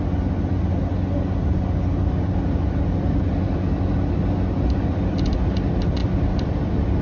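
Inside a 2011 New Flyer C40LF CNG transit bus under way: a steady low drone of its natural-gas engine mixed with road noise. A few faint clicks come a little past halfway.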